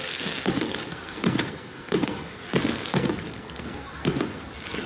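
Aerial fireworks going off in a rapid series of sharp bangs, about seven in five seconds, each dying away quickly.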